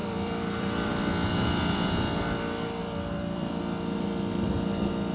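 A Tophat 25 sailing yacht's engine running steadily under way, motoring at an even, unchanging pitch.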